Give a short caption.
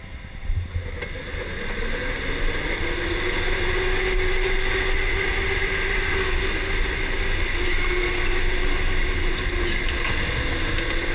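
Electric go-kart motor whining while the kart drives, with a low rumble underneath.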